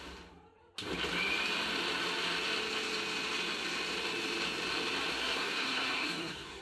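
Electric mixer grinder with a steel jar grinding grated coconut in hot water to make coconut milk. It gives a short burst that spins down, then starts again and runs steadily for about five seconds before winding down near the end.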